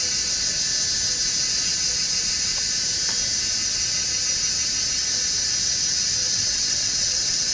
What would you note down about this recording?
Cicadas cry, Frogs chirping, Insects called, Zoom H2n MS+XY